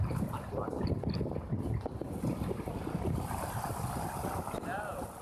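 Wind buffeting the microphone of a moving open vehicle, a loud steady rumble with road and vehicle noise underneath.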